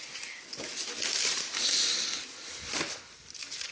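Wrapping paper crinkling and tearing as a present is unwrapped, in irregular crackly rips and rustles, busiest in the middle with a sharp tear about three seconds in.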